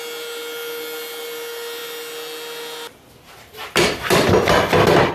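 A faint steady hum for about three seconds. After a brief silence, a quick run of knocks and clatter as sapele boards are laid onto metal bar clamps.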